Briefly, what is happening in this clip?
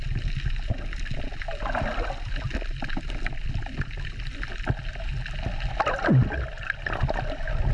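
Muffled underwater noise from a submerged camera: water sloshing and bubbling around the microphone with a low rumble and irregular small knocks.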